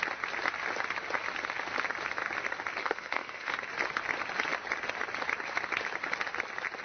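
An audience applauding, a dense, steady patter of many hands clapping.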